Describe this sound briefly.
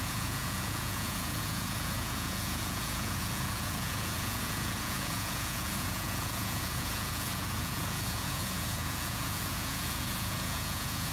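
Airbus EC135 rescue helicopter running its turbines and rotors, a steady loud rush with a thin high whine.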